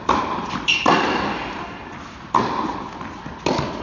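A tennis ball struck by rackets and bouncing on the court in a rally: four sharp pops about a second apart, each echoing in the large indoor hall, the loudest about a second in.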